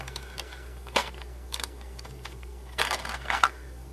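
Handling of a small plastic bead box and beads: a few short, sharp clicks and taps, the loudest about a second in and about three seconds in, over a low steady hum.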